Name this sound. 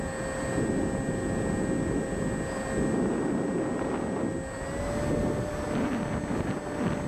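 model airplane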